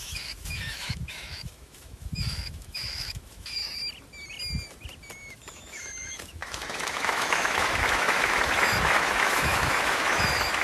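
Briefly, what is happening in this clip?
Wire-mesh rat cages clicking and rattling as they are handled, with short high chirps or squeaks scattered throughout.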